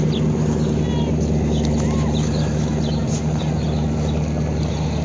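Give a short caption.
An engine running steadily with a low, even hum, with short bird chirps over it.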